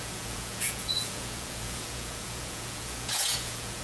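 A camera taking a photo: a short high beep about a second in, then one sharp shutter click near the end.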